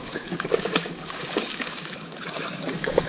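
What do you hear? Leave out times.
Small splashes and drips of water and light handling noise as a landing net is worked at the lake's edge.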